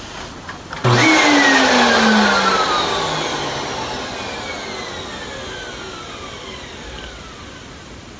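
A sudden whirring whine starts about half a second in, then slides steadily down in pitch and fades away over the next six seconds, like a motor spinning down.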